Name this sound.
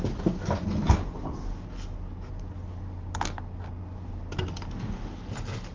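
hum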